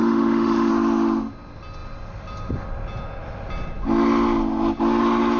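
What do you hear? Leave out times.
Steam locomotive No. 148's whistle blowing the grade-crossing signal.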